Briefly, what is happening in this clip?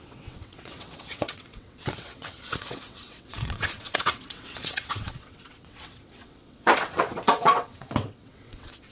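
Cardboard packing and plastic wrap being handled and pulled out of a new 3D printer's frame: scattered rustles, crinkles and light scrapes.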